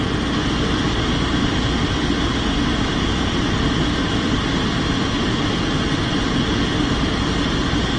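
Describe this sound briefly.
Steady drone of an aircraft's engines and rushing air, heard from inside the aircraft in flight, even and unchanging throughout.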